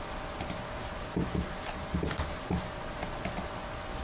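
Scattered small clicks and taps of hands handling wires and a soldering iron against the metal back frame of an LED TV, over a faint steady hum.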